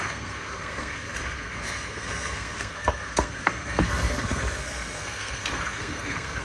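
A spoon stirring tripe and chopped spinach in a pot on a hob over a steady sizzle, with a few light knocks of the spoon against the pot around the middle.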